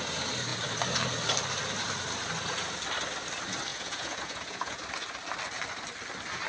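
Light-duty dump truck's diesel engine running as the truck rolls slowly past, loaded with soil, with tyre crunch on the dirt.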